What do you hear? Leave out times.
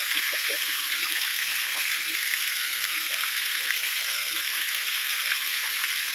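Small waterfall pouring over rocks into a stream: a steady rush and splash of falling water.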